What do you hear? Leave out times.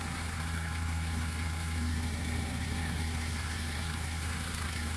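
Petrol vibratory plate compactor running steadily, its small engine driving the vibrating plate as it compacts the base for paving slabs.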